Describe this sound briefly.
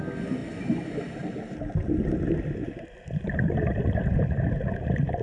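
Scuba regulator exhaust bubbles gurgling underwater: two long exhaled breaths with a short pause between.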